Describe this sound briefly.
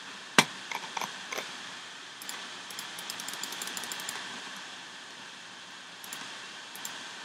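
Computer mouse and keyboard.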